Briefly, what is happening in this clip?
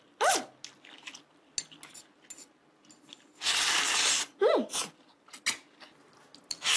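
Close-up eating sounds.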